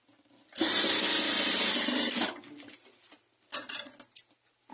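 Sewing machine running in one steady stitching run of about a second and a half, then stopping. A few brief clicks and rustles of fabric being handled follow.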